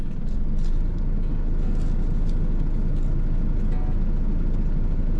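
Truck engine idling, heard from inside the cab as a steady low rumble. A few light clicks from chopsticks and the plastic food container ride over it.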